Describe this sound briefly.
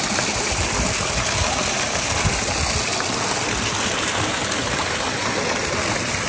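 Steady rush of flowing water in a garden's ponds and channels.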